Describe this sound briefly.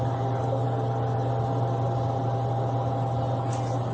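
Steady low hum with a fainter, higher steady tone above it, unchanging, with a few faint ticks.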